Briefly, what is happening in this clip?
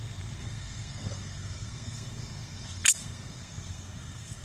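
Steady low outdoor rumble with no clear source.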